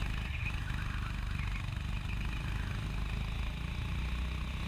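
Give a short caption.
Racing kart engine running at speed, heard loud and close from a camera mounted on the kart, its note shifting as the kart goes through the corners.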